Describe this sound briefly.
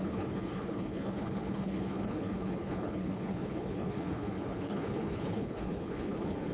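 Cabin noise inside an Airbus A320-216 on descent: the steady drone of its CFM56 engines and air rushing past the fuselage, heard from a seat over the wing, with a steady low hum.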